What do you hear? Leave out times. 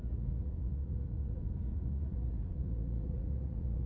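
Airliner cabin noise on descent: a steady, loud low rumble of engines and airflow, with a steady hum over it.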